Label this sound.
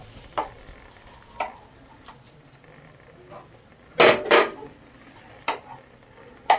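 knocks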